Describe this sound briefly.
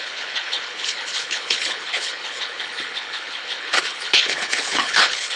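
A cardboard shipping box being opened by hand: packing tape peeled and torn with a run of light ticking.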